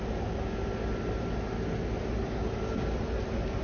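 Steady background hum and hiss with a faint steady tone, no distinct events.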